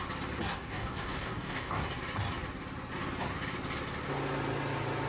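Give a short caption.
Woodland Mills HM122 portable bandsaw mill running, its engine and band blade sawing through a black spruce log.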